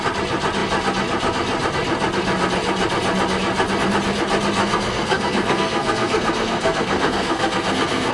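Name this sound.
car starter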